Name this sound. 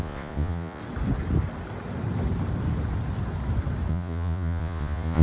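wind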